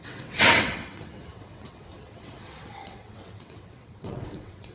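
Scissors cutting blouse fabric with the tips of the blades: a louder cut about half a second in and another about four seconds in, with faint small clicks of the blades between.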